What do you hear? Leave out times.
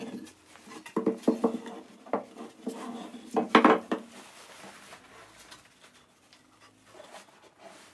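Wooden boards handled on a workbench: scattered knocks and scraping of wood on wood.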